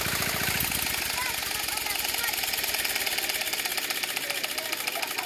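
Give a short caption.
Small engine-driven water pump running with a steady, rapid chugging as it pumps water out of a pond.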